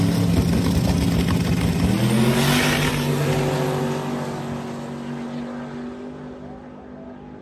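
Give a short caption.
Drag race cars' engines at full throttle, pitch climbing, dropping at a gear change and climbing again. This happens in two passes.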